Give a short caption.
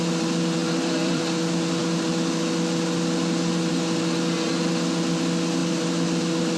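Atlas Copco GA160 rotary screw air compressor running loaded: a steady hum with a few strong steady tones, unchanging while it builds outlet pressure back up toward 7.6 bar.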